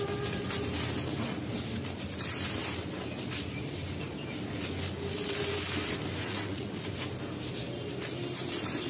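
Bare hands crushing dry, dusty cement slab chunks into powder: continuous gritty crunching and rustling, with sharper crackles about three and a half, five and a half and eight and a half seconds in as pieces snap.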